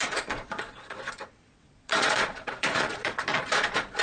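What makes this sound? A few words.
hand tools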